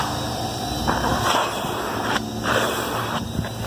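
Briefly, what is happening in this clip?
Car wash vacuum running.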